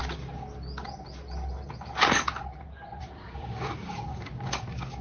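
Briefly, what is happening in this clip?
Small cardboard box being opened by hand.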